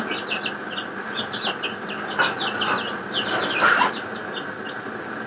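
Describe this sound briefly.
Baby chicks peeping constantly, a rapid stream of short high cheeps.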